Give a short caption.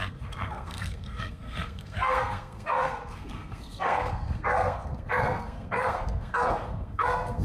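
Dog barking repeatedly.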